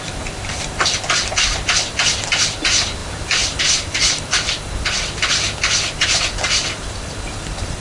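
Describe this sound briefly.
Kitten sucking on a finger.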